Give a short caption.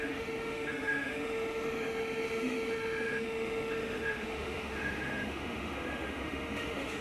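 Dynapac single-drum road roller's diesel engine running steadily under load.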